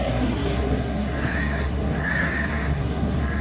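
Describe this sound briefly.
A van's engine running with a steady low hum.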